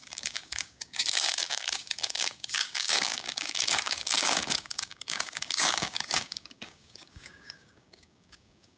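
A baseball card pack's wrapper being torn open and crinkled by hand: a dense run of crackling, tearing and rustling that stops about six and a half seconds in.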